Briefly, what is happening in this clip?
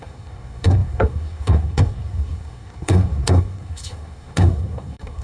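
Sharp knocks of a blade or stalk striking a thick wooden chopping block as lemongrass is cut, about nine strokes in irregular pairs, each a dull thud with a crisp click.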